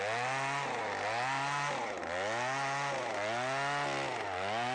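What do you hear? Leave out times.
Oshima 2PS earth auger's 54 cc two-stroke engine running hard while it drills into soil.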